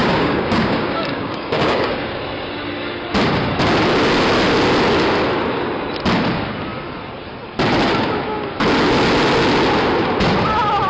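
Aerial firework shells going off in a rapid series of loud bangs, each dying away over a second or so before the next, at intervals of one to three seconds.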